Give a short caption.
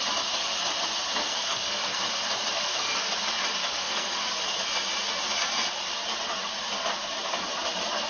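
Large vertical band saw ripping a log lengthwise.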